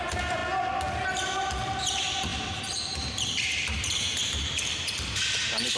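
Basketball dribbled on an indoor court, with repeated thumps of the ball, sneakers squeaking and players' voices. One voice holds a long call near the start, and the hall gives it all an echo.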